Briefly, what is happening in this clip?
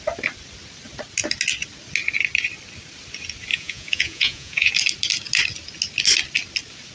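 Small plastic Disney Princess dolls and their rigid snap-on dresses handled on a table.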